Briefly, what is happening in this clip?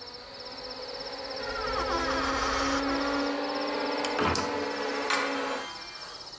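Night insects chirring steadily in a high, unbroken band.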